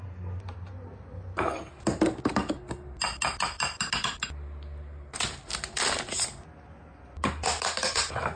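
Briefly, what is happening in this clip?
Close-miked cookware handling: an aluminium pressure-cooker lid is set and turned onto its pot.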